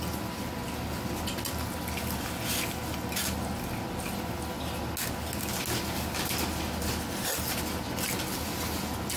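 Eating from a styrofoam takeout box: a plastic fork makes scattered short clicks and scrapes against the foam, the sharpest about seven and a half seconds in, over a steady low background.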